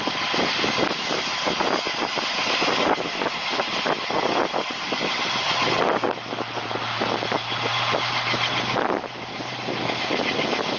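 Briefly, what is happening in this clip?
UH-60 Black Hawk helicopter running on the ground with its rotors turning: loud, steady turbine and rotor noise with a thin high whine over it.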